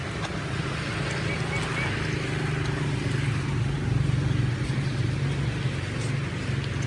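A steady low rumble like a motor vehicle's engine running nearby, with a few faint, short high chirps about one to two seconds in.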